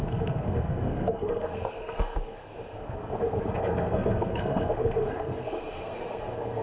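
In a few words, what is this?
scuba regulator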